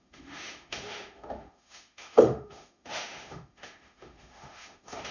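Sheets of paper being handled and slid about on a wooden table in a series of short rustles, with one sharper knock about two seconds in, the loudest sound.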